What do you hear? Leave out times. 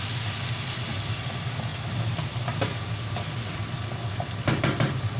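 Hot water poured from an electric kettle into a hot frying pan of pilaf, hissing and sizzling steadily over a steady low hum.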